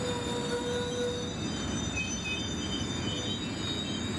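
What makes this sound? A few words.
train wheels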